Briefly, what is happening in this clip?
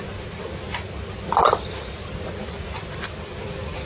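Small metal cat-food tins clinking as they are stacked one on top of another: a few light clicks.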